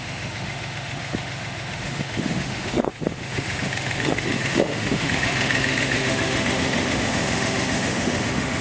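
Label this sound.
mini digger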